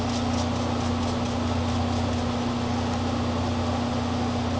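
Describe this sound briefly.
Steady low mechanical hum with a constant low tone, like a room appliance running.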